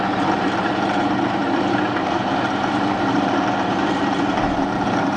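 JIB 250 16VL drill press running with its variable-pulley belt drive exposed: steady electric motor hum with the whir of the belt and split pulleys, even in pitch. The variator has just been shifted toward the higher spindle speed.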